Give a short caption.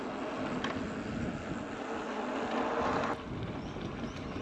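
Wind rushing over the microphone and tyre noise from a bicycle being ridden.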